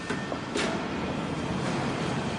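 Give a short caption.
Hydraulic metal-chip briquetting press running: a steady mechanical drone with a few faint steady tones, broken by several short sharp clicks and hisses as it works.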